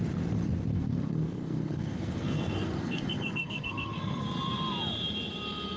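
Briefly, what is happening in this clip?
Motorcycles and cars of a convoy driving past, engines running.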